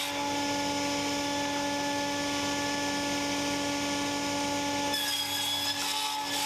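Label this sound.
table saw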